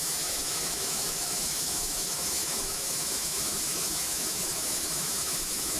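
Steady, loud hiss of factory workshop machinery, bright and even, with no break.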